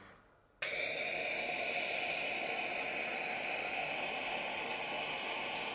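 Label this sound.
steam wand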